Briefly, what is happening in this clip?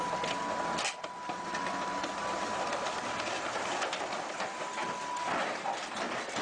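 Tracked armoured vehicle climbing onto a lowboy trailer: its engine running with a steady high whine and its tracks clanking and grinding.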